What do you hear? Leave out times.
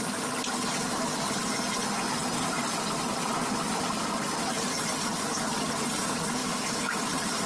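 Water steadily trickling and splashing into a fish tank.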